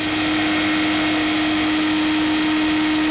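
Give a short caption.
Spindle shaper running with a loud, steady whine, profiling a raised panel.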